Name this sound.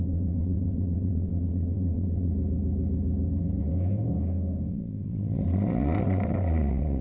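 truck exhaust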